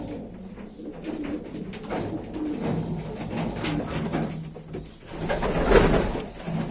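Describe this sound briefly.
Racing pigeons cooing, with a few brief clicks and rustles.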